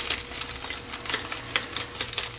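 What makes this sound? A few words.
gloved hands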